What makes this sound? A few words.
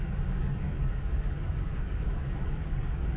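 train interior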